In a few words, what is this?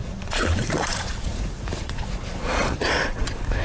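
fish splash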